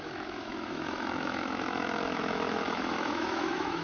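Turbine-powered RC scale Bell AH-1 Cobra model helicopter in flight, its turbine whine and rotor noise running steadily. It grows louder as the model passes close and eases off near the end.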